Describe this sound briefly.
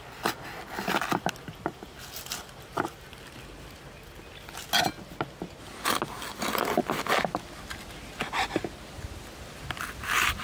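A knife cutting green bell peppers on a wooden chopping block: short bursts of crisp crunching as the blade goes through the flesh.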